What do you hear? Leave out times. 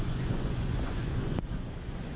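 Wind buffeting the camera's microphone while it moves through motorbike and car traffic, a heavy rumble with street traffic noise underneath.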